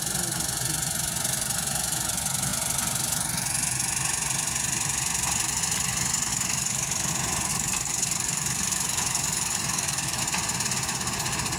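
New Holland combine harvester running steadily at work, its engine and threshing machinery making a dense, even noise.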